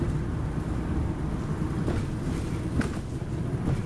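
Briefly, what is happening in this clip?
Interior of a 2010 NABI 40-SFW transit bus cruising on a highway: the rear-mounted Cummins ISL9 diesel engine's steady drone under constant road noise, with a few sharp clicks from the cabin.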